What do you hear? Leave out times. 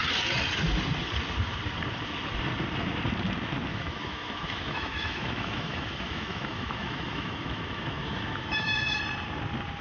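Riding a motorbike.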